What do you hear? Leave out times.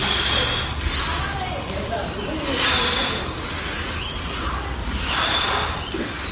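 A man breathing hard and forcefully through his mouth while squatting a loaded barbell.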